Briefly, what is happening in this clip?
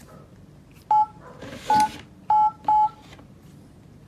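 Touch-tone (DTMF) keypad beeps from a Nokia smartphone's dialer as a phone number is tapped in: eleven short two-tone beeps in three quick groups of four, three and four.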